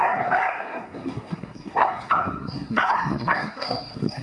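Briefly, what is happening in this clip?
Belgian Malinois puppy barking in several quick runs of short barks.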